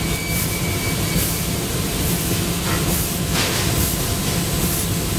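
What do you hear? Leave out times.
Trumpf LiftMaster Compact sheet loader running on a laser cutting machine as its suction-cup frame travels and lowers onto a sheet: a steady air hiss over a low machine hum, with occasional short clicks.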